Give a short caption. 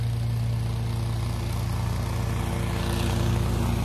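Engine of a stand-on commercial lawn mower running steadily at mowing speed.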